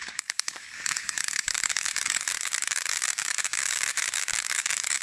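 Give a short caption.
Ground-level fireworks going off.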